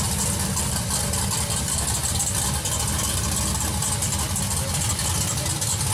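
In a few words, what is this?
car engine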